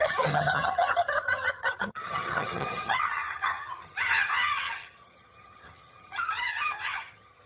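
A dog making a long run of wavering, moaning calls for about two seconds, then, after a break, a dog giving three or four short bursts of high, yelping barks over a faint steady whine from a cordless stick vacuum.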